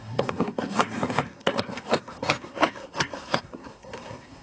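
A steel carriage bolt tapping repeatedly on a rack fitting inside a van roof rail's channel, metal on metal, to knock the fitting past the rail's mounting bolts. The taps come quick and irregular, about three or four a second, and thin out about three and a half seconds in.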